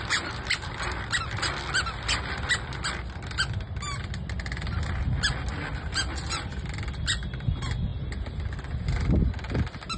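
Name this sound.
baby walker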